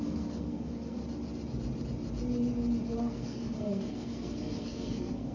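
Marker tip rubbing back and forth on paper, colouring in a drawing.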